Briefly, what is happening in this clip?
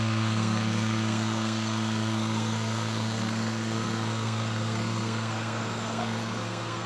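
Two diesel tractors straining against each other in a tractor tug-of-war, their engines held at steady high revs under heavy load.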